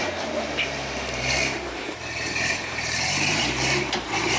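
Lifted rock-crawling pickup's engine revving in repeated surges, its pitch rising and falling several times, as the truck climbs a steep rock ledge under load.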